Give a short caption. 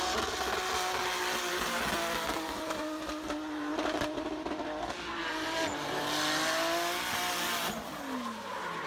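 Toyota GT86 with a swapped 2JZ inline-six drifting: the engine held at high revs, rising and falling with the throttle, over tyre squeal.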